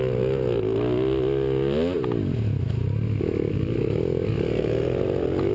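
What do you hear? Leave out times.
Honda CRF50 mini dirt bike's small single-cylinder four-stroke engine heard from on board while riding, revving up and easing off again and again.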